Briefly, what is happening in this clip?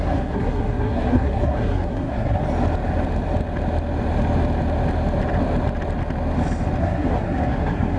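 BMW R 1250 GS Adventure's boxer-twin engine running steadily at road speed, mixed with wind and road noise.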